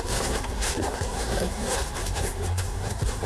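Scattered light taps, clicks and rubbing as the loose carpeted cargo-floor trim of a 2021 Toyota Sienna is pushed and shifted by hand; the flimsy panel moves under the hand.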